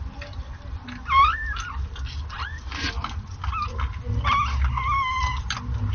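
Newborn puppies squeaking and mewing: short, high cries that rise and fall in pitch, with a longer wavering run of them past the middle.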